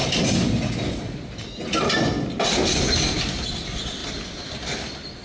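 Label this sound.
freight train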